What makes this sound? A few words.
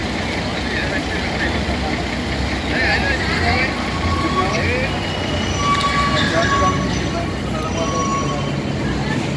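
traffic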